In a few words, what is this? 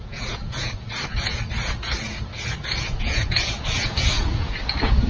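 spray can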